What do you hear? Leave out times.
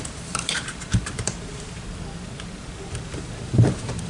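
A deck of oracle cards being shuffled by hand.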